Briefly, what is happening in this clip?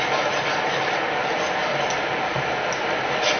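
Wire whisk stirring a creamy sauce in a metal frying pan.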